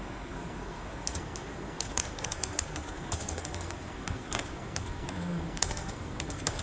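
Typing on a computer keyboard: irregular keystroke clicks, starting about a second in and coming in quick runs with short pauses.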